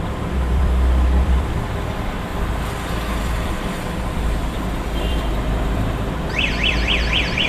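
Felt-tip marker squeaking on a whiteboard as a wavy line is drawn: a quick run of high up-and-down squeaks, about four a second, starting near the end. Under it, a steady low rumble throughout.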